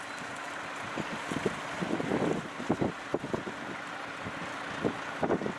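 Wind buffeting the microphone in irregular gusts, over the distant steady running of vintage tractor engines pulling ploughs.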